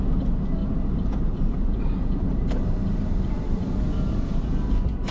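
Motor vehicle engine running at idle: a loud, steady low rumble, with a few sharp clicks.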